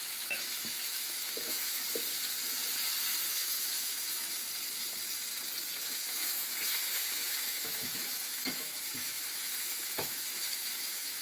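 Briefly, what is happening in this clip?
Floured chicken pieces sizzling in hot oil in a stainless steel skillet, a steady frying hiss. A few sharp clicks of metal tongs against the pan cut through it.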